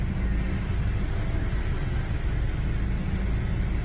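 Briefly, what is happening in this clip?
Distant Boeing 737-800 CFM56 jet engines running at taxi power as the airliner turns at the runway end to line up for takeoff. The engines make steady noise with a heavy low rumble.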